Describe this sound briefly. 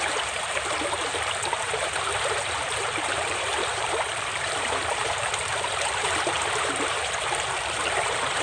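Stream water flowing steadily past, a constant rushing and trickling.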